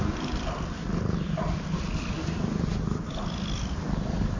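A cat purring steadily while being stroked.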